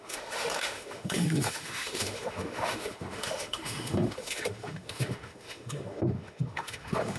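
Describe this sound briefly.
Wind and sea noise around a small outrigger boat, broken by irregular close knocks and scrapes.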